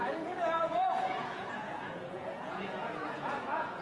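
Several people's voices talking and calling out over one another, with one louder voice about half a second in.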